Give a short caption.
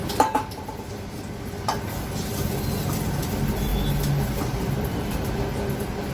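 A wooden spatula and eggs knocking against a steel kadai and a steel bowl as fried eggs are lifted out of the oil: a few separate sharp clinks over a steady background hiss.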